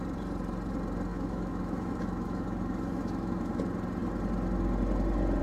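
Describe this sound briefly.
Car engine idling steadily at the closed barriers.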